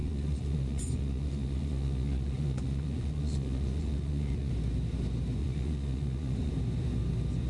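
Embraer 195 airliner cabin noise on the descent, heard from a window seat in the rear of the cabin: the even, deep roar of its turbofan engines and the airflow, with a faint steady high tone and a couple of faint brief ticks.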